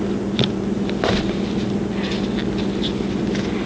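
Pen writing on paper: soft scratching strokes with a couple of light clicks in the first second or so, over a steady low hum.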